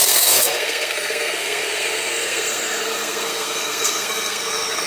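Abrasive cut-off saw finishing a cut through steel tubing, then the motor released and the disc spinning down, a faint whine slowly falling in pitch.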